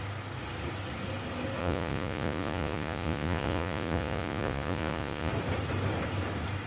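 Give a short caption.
Arçelik 2200 front-loading washing machine in its intermediate rinse: the drum tumbles wet laundry with a steady low motor hum and sloshing water.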